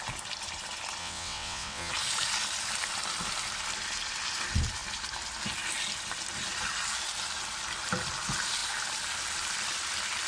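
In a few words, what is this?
frying food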